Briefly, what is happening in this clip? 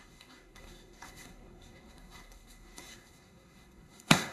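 Foam battery hatch of a foam RC plane being handled and pressed into place over the battery bay: soft rustling and light taps.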